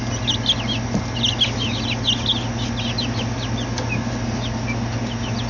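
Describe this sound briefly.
Young chickens peeping, short high chirps coming in scattered flurries, over a steady low hum.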